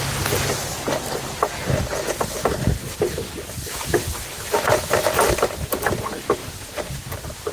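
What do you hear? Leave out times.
Thin fins of wood left by repeated saw passes being broken off and cleared from a board end by hand: an irregular run of small cracks, snaps and scrapes, coming in bunches.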